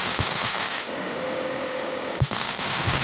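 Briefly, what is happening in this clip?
MIG welder running steel wire under argon/CO2 shielding gas, laying two short welds.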